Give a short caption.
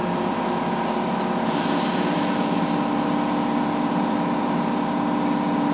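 Automatic car wash equipment running.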